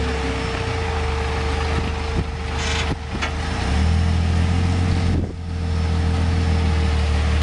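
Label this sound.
jeep engine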